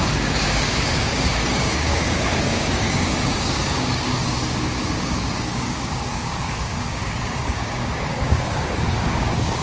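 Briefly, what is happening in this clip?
Steady rumble and hiss of city traffic on rain-wet streets, with no single sound standing out.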